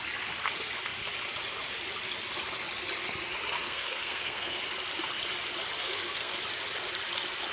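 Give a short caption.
Shallow water trickling and running over stones in a man-made garden creek, a steady faint flow that gradually gets louder.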